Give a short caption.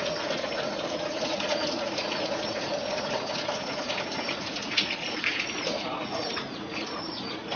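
Small birds chirping over and over, many short, high, falling chirps, over a steady background hum.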